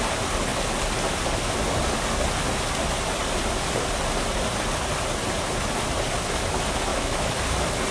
well water surge sewer nearby
recorded with Sony PCM-D50, Tascam DAP1 DAT with AT835 stereo mic, or Zoom H2